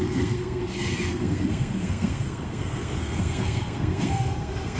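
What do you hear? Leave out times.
JR 205 series electric commuter train passing close by: a steady rumble of wheels on rail with clacks over the rail joints.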